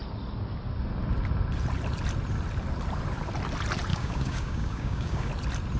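Water lapping, then from about one and a half seconds in, a double-bladed paddle splashes in steady strokes beside an inflatable kayak. The splashes come as short, sharp drips and plops. A low wind rumble on the microphone runs underneath.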